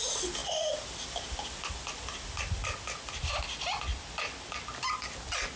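A toddler giggling and babbling while a tabby cat squeezed in her arms gives short complaining cries, a cat held against its will. Low bumps from handling come through in the middle.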